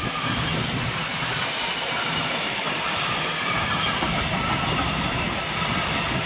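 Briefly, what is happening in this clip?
Freight train's tank wagons rolling past at close range, their wheels clattering over the rail joints in an uneven rhythm.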